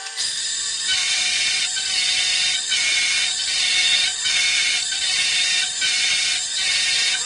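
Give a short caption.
Milling machine end mill cutting a slot into a round metal blank: a steady, high-pitched cutting noise.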